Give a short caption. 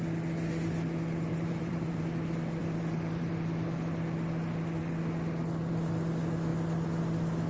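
Paddy-processing machinery running with a loud, steady hum under a rushing noise.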